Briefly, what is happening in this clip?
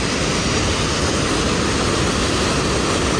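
Nooksack Falls, a waterfall heard from its overlook: a steady rush of falling water.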